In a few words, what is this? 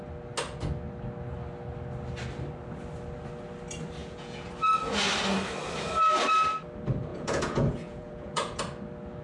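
boat lift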